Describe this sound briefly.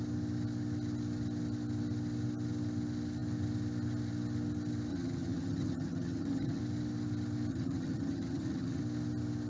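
Steady electrical hum made of several fixed low tones, with a few faint ticks.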